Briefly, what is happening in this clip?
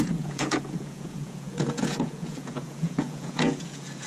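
A scattered handful of sharp little clicks and plastic knocks as a small metal carabiner clip is snapped through the holes of a plastic sewer hose holder's end cap and the cap is handled.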